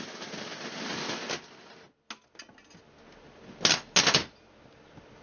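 Drill-driven 3.5-inch hole saw cutting through the wall's exterior siding: a dense rattling chatter that stops about one and a half seconds in, as the saw breaks through. Then a few light clicks and two loud sharp knocks about three and a half seconds in.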